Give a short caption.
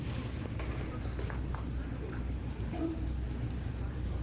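Outdoor ambience on a phone microphone: a steady low rumble of wind on the mic.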